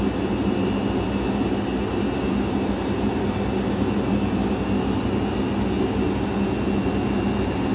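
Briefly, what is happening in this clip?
Arçelik 5083 front-loading washing machine running steadily through its wash, the motor humming with a thin high whine as the drum turns the laundry in sudsy water.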